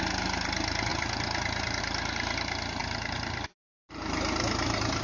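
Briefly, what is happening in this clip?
Farm tractor's diesel engine running steadily as it pulls a tine cultivator through the soil.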